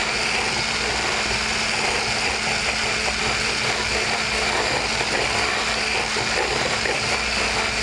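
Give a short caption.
Electric hand whisk (a stick mixer with a wire whisk attachment) running steadily while whipping egg white and sugar into meringue.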